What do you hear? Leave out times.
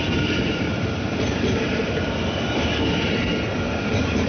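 Class 442 Talent 2 electric multiple unit running through the station without stopping: the rumble of its wheels on the rails builds as it approaches and stays loud as it passes, with a steady high whine and a few sharp clicks.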